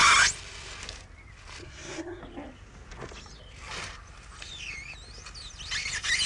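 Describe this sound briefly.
Expanded polystyrene squeaking and scraping as a giant metal needle and rope thread are forced through two sheets.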